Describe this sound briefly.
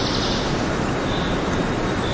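Rainforest ambience: a steady hiss of background noise.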